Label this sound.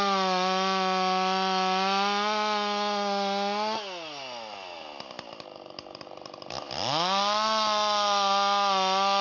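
chainsaw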